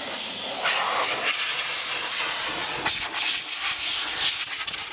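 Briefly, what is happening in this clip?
Compressed-air blow gun blasting air to blow dust out of a car's engine bay: a loud hiss.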